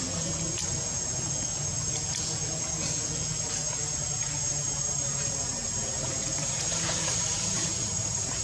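Insects droning steadily at a high pitch in the forest, with a few sharp clicks about a half and two seconds in.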